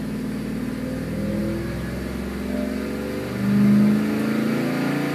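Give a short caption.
455 Oldsmobile big-block V8 with FAST fuel injection pulling under load on a dyno during a power sweep.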